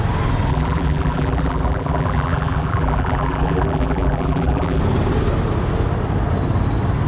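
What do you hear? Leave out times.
Steady low rumble of a vehicle driving along a road, engine and tyre noise mixed, with the engine note swelling briefly now and then.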